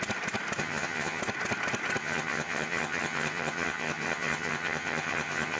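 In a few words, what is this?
diesel engine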